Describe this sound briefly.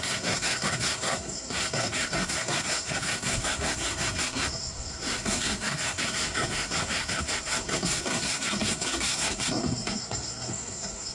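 Insects keep up a steady high buzzing throughout, over scattered knocks and scrapes of hand work on wood.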